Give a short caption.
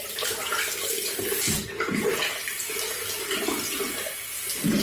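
Tap water running into a bathroom sink, with three louder splashes.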